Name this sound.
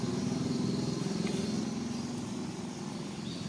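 vehicle engine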